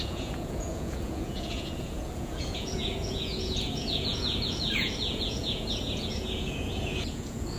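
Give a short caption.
Birds chirping and singing over steady outdoor background noise.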